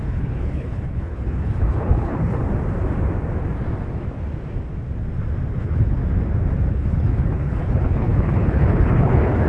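Underwater ambience: a low, steady wash of moving seawater, swelling louder about two seconds in and again near the end.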